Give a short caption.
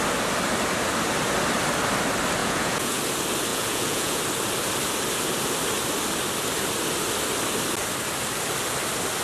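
Tomara Waterfall's cascades pouring over rock in a dense, steady rush of water.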